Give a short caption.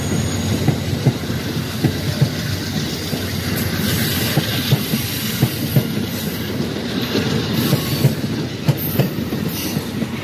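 Amtrak passenger train passing close by.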